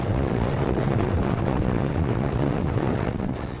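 Steady wind buffeting the microphone of a boat moving fast over choppy sea, with rushing water beneath; it drops away just before the end.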